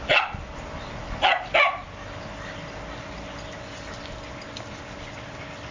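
Shiba Inu barking three times in short sharp barks: once near the start, then two in quick succession about one and a half seconds in.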